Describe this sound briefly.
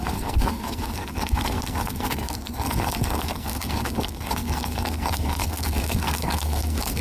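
A gloved hand mixing rolled oats and flour into wet cookie dough in a ceramic bowl: a long, dense, crunchy squishing and crackling. It is preceded by a run of sharp taps and clinks, like a spoon against the bowl.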